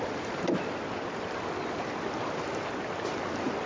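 A single sharp knock about two-thirds of a second in, over steady low background noise.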